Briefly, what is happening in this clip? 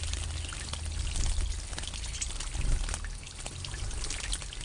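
European goldfinches bathing in a shallow pool: water splashing and trickling as they flap and dip.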